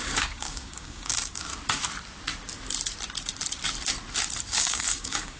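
Clear plastic wrapper crinkling and crackling in irregular bursts as fingers work it off a CD jewel case.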